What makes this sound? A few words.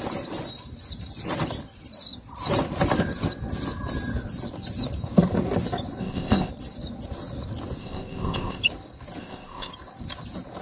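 bird chicks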